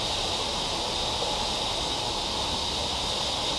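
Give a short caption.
Steady hum of city street traffic at an intersection, with a faint steady high-pitched whine over it.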